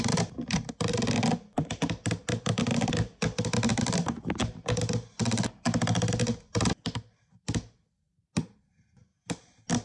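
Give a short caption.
Silicone suction cups on a hand-shaped fidget toy popping and smacking as they are pressed down and pulled off, in quick irregular runs of sharp pops.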